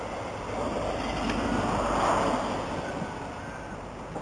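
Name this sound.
train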